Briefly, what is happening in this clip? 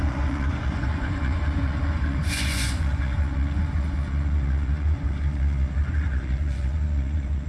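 Freight train of empty coal hoppers moving away, with its rear GE Dash 9-44CW distributed-power diesel locomotive running: a low rumble and engine drone that fade steadily.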